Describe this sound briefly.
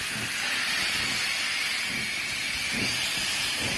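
NSWGR C36 class steam locomotive 3642 starting away.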